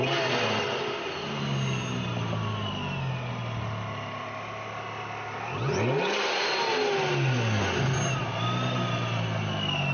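Ripp-supercharged 3.6-litre Pentastar V6 of a Dodge Challenger being free-revved: several blips that rise and fall back toward idle, the sharpest about six seconds in, with a high supercharger whine gliding up and down with the revs.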